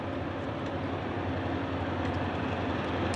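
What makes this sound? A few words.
diesel locomotive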